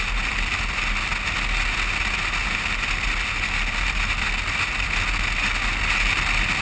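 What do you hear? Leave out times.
Steady wind rush and tyre-on-asphalt road noise with a low rumble, picked up by a camera mounted on the outside of a moving vehicle's door.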